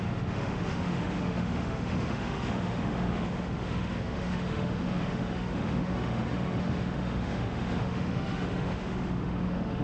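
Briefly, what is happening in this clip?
A boat's engine running with a steady low hum, under heavy wind buffeting the microphone and the wash of water.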